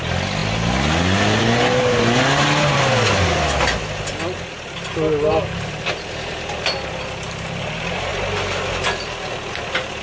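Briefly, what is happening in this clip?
Engine of a 4x4 SUV climbing a steep rock ledge.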